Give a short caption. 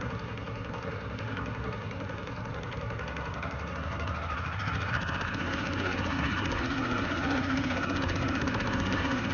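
Kubota RT110 walking tractor's single-cylinder diesel engine running steadily.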